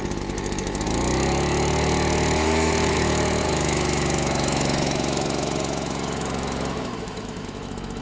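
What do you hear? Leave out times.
Wild Badger WB52CC backpack blower's two-stroke engine running just after catching on the third pull of its first start on fresh fuel.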